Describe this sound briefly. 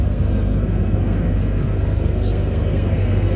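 TTC city bus engine running steadily in a low drone.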